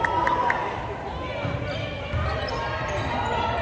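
A basketball being dribbled on a hardwood gym floor, with spectators' voices carrying through the hall.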